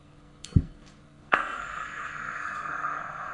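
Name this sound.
human voice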